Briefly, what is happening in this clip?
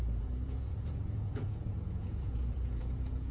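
Inside a KMB Alexander Dennis Enviro500 double-decker bus under way: a steady low engine drone with small cabin rattles.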